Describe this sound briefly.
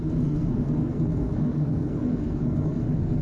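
Steady low road and engine rumble inside a car's cabin, easing a little as the car slows.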